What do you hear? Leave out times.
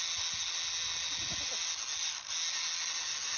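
Small electric motors and gear drivetrains of 1/24-scale RC crawlers whining under load, starting and stopping in long spells as the throttle is worked. The gearing sounds crunchy and ratcheting, which the owners take for damaged gears.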